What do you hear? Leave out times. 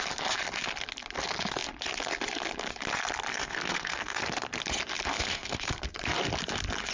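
Plastic wrapper of a baseball card pack being torn open and crinkled.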